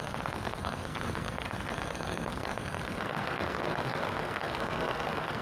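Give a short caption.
Steady rain falling, a dense patter of many small drops.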